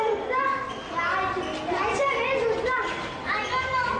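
Children's high-pitched voices talking and calling out over one another while they play.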